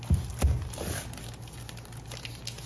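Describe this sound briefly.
iPad Pro box packaging being opened by hand: crinkling and tearing of the wrapping, with several sharp knocks as the box is handled.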